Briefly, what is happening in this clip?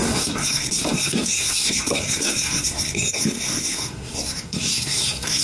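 A utensil stirring flour and water in a mixing bowl to make dumpling dough: scraping and swishing against the bowl.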